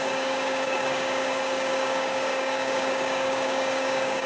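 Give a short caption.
Hot-air popcorn machine running: its fan motor gives a steady whine over an even rush of blown air.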